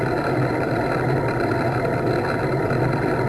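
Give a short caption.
Loud, steady wind noise buffeting a handlebar-mounted camera microphone on a road bike rolling fast downhill, mixed with tyre and road noise.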